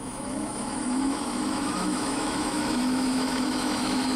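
Drill-press-turned-mill spindle running at about 5,000 RPM while a 2 mm end mill cuts a slot in a hardened steel hex bolt head: a steady high whine over a wavering lower tone, getting louder over the first second or so.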